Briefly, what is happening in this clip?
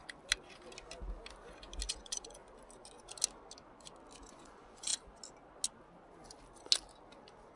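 Scattered small clicks and taps of fishing tackle being handled while a rod is rigged.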